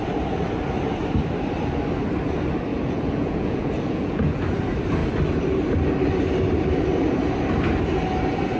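R160B subway car (Kawasaki-built, Siemens propulsion) running at speed through a tunnel, heard from inside the car: a steady rumble of wheels on rail with occasional sharp clicks over rail joints.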